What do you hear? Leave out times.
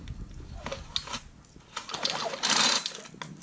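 Recoil starter pulled on a Troy-Bilt four-cycle string trimmer, the engine cranking over with its spark plug out for a spark check.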